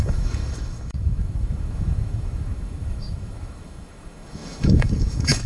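Low rumble of wind and handling noise on the microphone as a shotgun is moved and raised inside a net hide. There is a sharp click near the start, then a short scuffle and a louder sharp knock about five and a half seconds in.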